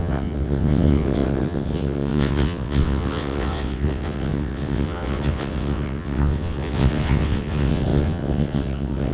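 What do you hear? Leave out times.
R46 subway train running on the tracks, heard from inside the car.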